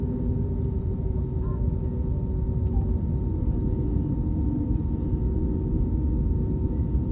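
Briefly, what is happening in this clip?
Steady cabin noise inside an Airbus A321neo: the Pratt & Whitney PW1100G geared turbofans running steadily, with air and airframe rumble and a steady high hum.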